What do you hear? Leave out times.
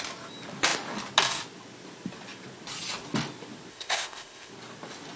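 Small loose objects in a desk drawer rattling and clicking against the drawer bottom as a cat bats them with its paw: about five short, sharp rattles.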